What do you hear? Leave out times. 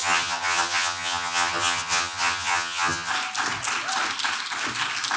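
Audience applauding.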